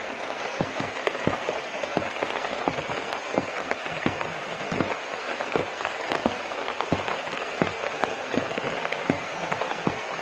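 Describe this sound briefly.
Heavy rain falling on banana leaves: a steady hiss thick with sharp pattering drops, even throughout.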